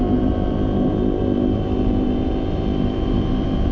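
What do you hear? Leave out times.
Small motorcycle engine running steadily while being ridden, its pitch shifting only slightly.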